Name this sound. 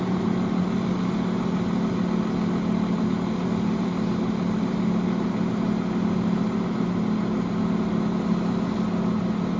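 diesel train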